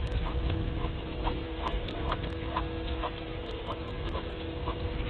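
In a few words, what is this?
goose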